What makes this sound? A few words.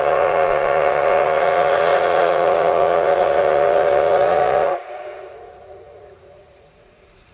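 steam whistle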